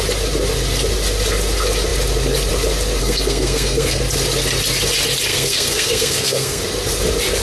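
Gloved hands squeezing and kneading soft mashed-potato mixture in a glass bowl: wet squishing and sticky smacking, busiest in the middle stretch, over a low steady hum.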